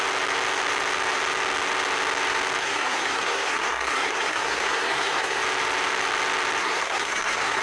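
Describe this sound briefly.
Electric RC plane's motor and propeller running at a steady cruise, a constant whine over a steady hiss of rushing air and noise, with no change in pitch.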